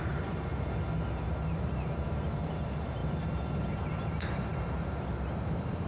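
Outdoor golf-course ambience: a steady low rumble with faint bird chirps throughout, and a single sharp click about four and a half seconds in, a golf club striking the ball on a chip shot.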